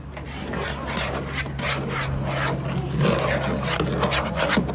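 Spoon stirring dry cornmeal mix in a mixing bowl: repeated gritty scraping strokes, about two to three a second, growing louder in the second half.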